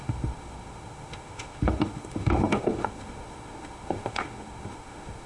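Lada Vesta's plastic fuel filler cap being screwed back into the filler neck: a handful of scattered plastic clicks and knocks, the loudest cluster about two and a half seconds in.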